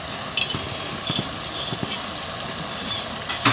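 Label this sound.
cat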